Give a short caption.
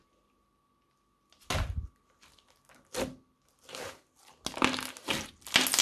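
Thick crunchy slime being kneaded, squeezed and stretched by hand, giving dense runs of sharp crackles and pops.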